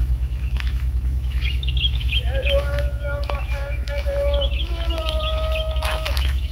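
Small birds chirping over a steady low rumble. In the middle come two long, steady-pitched tones: the first lasts about two seconds, the second a little over one.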